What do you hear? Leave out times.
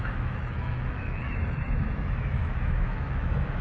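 Traffic around a busy roundabout: a steady rumble of car engines and tyres.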